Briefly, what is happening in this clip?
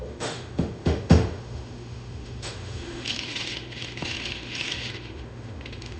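Cafe counter work sounds across several cuts. In the first part, light clicks and knocks sound over a steady machine hum.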